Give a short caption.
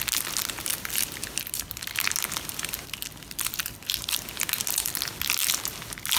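Black butter slime being kneaded and stretched by hand with lotion worked into it, giving sticky wet clicks and crackles in clusters with short pauses between.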